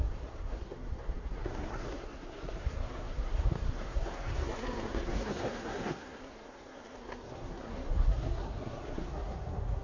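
Sea water washing and sloshing over shore rocks, with a louder hissing surge of a small wave breaking over the ledge about halfway through. Wind rumbles on the microphone underneath.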